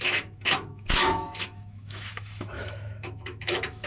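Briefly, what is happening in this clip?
Metal clanks and scraping of tools working the last bolts on the Hummer H3's underbody skid plate, with several sharp knocks.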